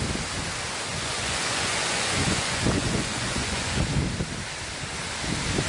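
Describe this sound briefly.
Water pouring over a dam spillway and crashing into the pool below, a steady, even rush of falling water, with uneven low buffeting from wind on the microphone.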